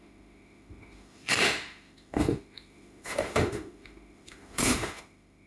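Four short, loud scraping and rustling noises right at the microphone, each dying away quickly, as things on the counter are handled next to it. A faint steady high tone runs underneath.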